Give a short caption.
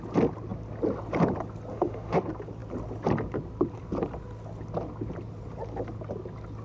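Noises from a small boat on the water: a steady low hum under irregular knocks and splashes.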